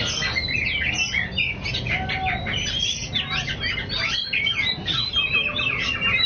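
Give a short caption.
Caged songbirds, including oriental magpie-robins, singing and chattering without a break: a dense overlapping mix of quick whistles, trills and harsh calls.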